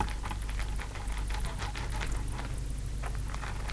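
Kitchen knife slicing through a 'ninjin' puffed-rice candy in its plastic bag: an irregular run of small crunches and crackles of bag and rice. A steady low hum runs underneath.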